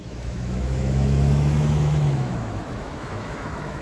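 A car driving past on the road alongside, its low engine hum swelling to a peak about halfway through and fading away.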